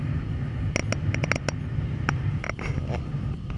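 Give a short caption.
Steady low rumble of jet airliner cabin noise during the descent, heard from a window seat over the wing.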